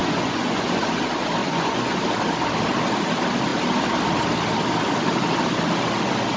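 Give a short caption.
Steady, even background noise with a faint steady hum, like a running fan or air conditioner.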